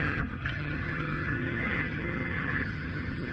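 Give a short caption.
Motocross motorcycle engines racing, their revs climbing and falling as the riders work the throttle and shift.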